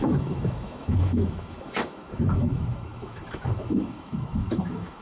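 Scattered knocks, clicks and low bumps from gear being handled on a small boat, with sharp taps about one and a half seconds in and again near the end.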